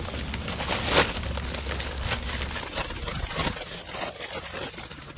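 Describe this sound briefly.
Dry Type S mortar mix being emptied from its paper bag into a small mixing pan: rustling of the bag and the pouring mix.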